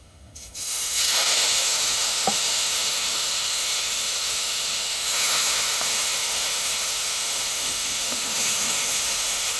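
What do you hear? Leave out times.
Marinated chicken going into hot oil in a kadai.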